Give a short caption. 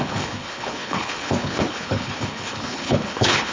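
Cardboard shipping box being torn open by hand: irregular scrapes, crinkles and rips of packing tape and flaps.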